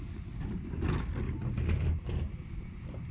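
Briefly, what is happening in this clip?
Dennis Elite 6 refuse truck running behind its Terberg OmniDEL bin lift as the lift raises and tips wheelie bins. A steady low engine and hydraulic hum is broken by repeated knocks and clatters of bins and lift.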